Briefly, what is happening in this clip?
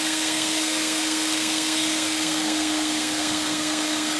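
Vacuum cleaner running steadily, a strong hum over a rushing hiss of air, while its wand and floor-brush nozzle are run over a cat's fur.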